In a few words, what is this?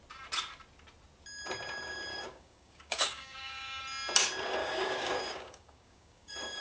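RC truck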